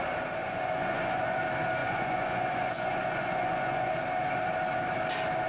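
Steady loud drone of a commercial kitchen's ventilation hood running over a gas range, a constant hum with a few short clatters in the middle.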